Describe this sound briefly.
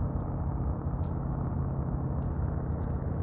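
A steady low mechanical hum, with small clicks and brief scrapes scattered through it.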